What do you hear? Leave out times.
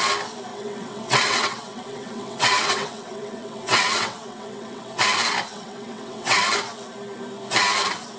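Benchtop CNC mill milling a slot in brass: the treadmill-motor spindle and V-belt drive run with a steady hum.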